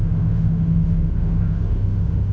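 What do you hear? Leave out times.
Steady low mechanical hum and rumble of a moving cable car, heard from inside the cabin.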